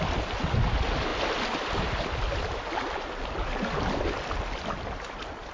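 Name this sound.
river water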